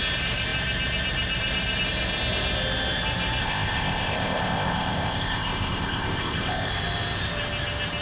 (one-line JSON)
{"title": "Lane TaoMi, Puli Township - Cicadas cry", "date": "2015-06-10 18:50:00", "description": "Cicadas cry, Dogs barking\nZoom H2n MS+XY", "latitude": "23.94", "longitude": "120.93", "altitude": "471", "timezone": "Asia/Taipei"}